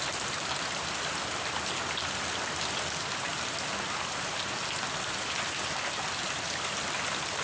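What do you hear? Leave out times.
Soft, quiet rain falling steadily: a dense, even patter of fine drops over a constant hiss.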